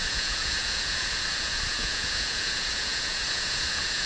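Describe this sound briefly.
Muddy flash-flood waterfall pouring over a sandstone cliff: a steady rush of falling water. A few faint clicks.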